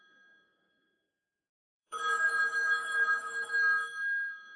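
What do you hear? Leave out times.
Black rotary desk telephone's bell ringing for an incoming call.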